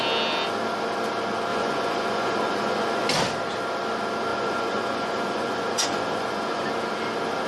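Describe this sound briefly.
Cabin of a JR West 681 series express train car standing at a station: a steady hum of onboard equipment made of several held pitches.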